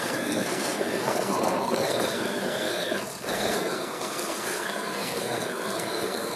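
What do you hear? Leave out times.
Electric whine of a 1/8-scale RC crawler's 550 brushed motor and geared drivetrain, wavering in pitch with the throttle as it crawls over rock.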